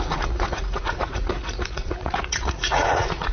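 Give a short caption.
Close-miked chewing and biting of soft, broth-soaked malatang pieces.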